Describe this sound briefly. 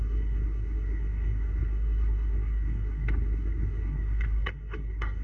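Mitsubishi Lancer Evo IV's turbocharged four-cylinder engine running steadily at low revs, with a heavy low rumble, heard from inside the roll-caged cabin.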